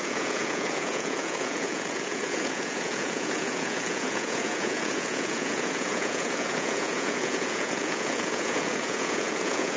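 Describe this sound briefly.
Heavy rain falling steadily on a wet paved road and roadside vegetation, an even, unbroken hiss.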